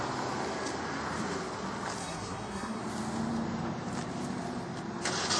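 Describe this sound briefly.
A motor vehicle engine idling steadily, with roadside traffic noise.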